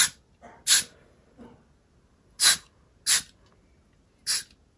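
Can of compressed air fired through its straw nozzle in about five short, sharp blasts of hiss at uneven intervals, blowing across wet watercolour paint to splatter it.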